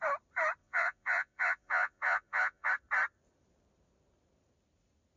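Wild turkey yelps: a run of ten evenly spaced, loud yelps, about three a second, lasting about three seconds.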